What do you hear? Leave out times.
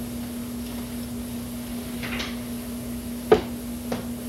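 Steady low hum with a few scattered knocks and rustles of someone moving about a room and handling a bag.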